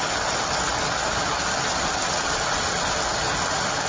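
Chicken pieces simmering in their own juices in a stainless steel sauté pan, a steady bubbling sizzle as the liquid cooks down.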